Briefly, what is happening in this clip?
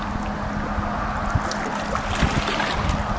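Waterside ambience: wind buffeting the microphone and gentle water movement, under a faint steady drone.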